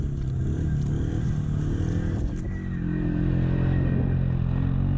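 ATV engine revving, its pitch climbing about halfway through and then holding higher and louder.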